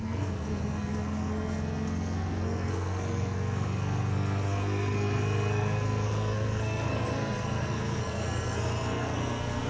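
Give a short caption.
Detroit Diesel 4-53, a four-cylinder two-stroke diesel, pulling the pickup up through the gears of a manual transmission.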